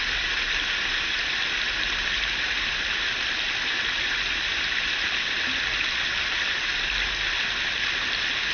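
Small forest stream spilling over rocks in a shallow cascade: a steady rush of running water.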